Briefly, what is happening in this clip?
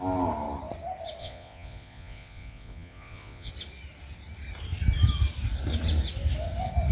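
Rural outdoor ambience.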